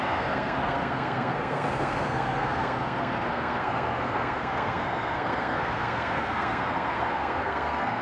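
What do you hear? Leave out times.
Jet engines of an Airbus A321-200 airliner, a steady noise with no let-up as it makes a low approach, flares and touches down.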